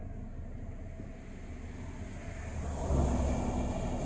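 A steady low rumble that swells louder about three seconds in.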